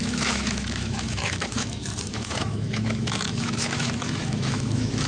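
Clear plastic wrapping around the root ball of an air-layered rubber plant crinkling and rustling as it is snipped open with scissors and pulled away, in many short irregular crackles, over a low steady hum.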